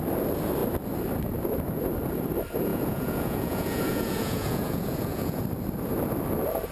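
Strong wind buffeting the microphone of a bicycle-mounted camera while riding. A freight train can be heard faintly as thin tones in the middle.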